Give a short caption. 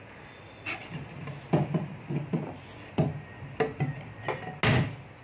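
Handling noises from rummaging among grocery packets and plastic containers: a string of irregular knocks, clicks and crinkles.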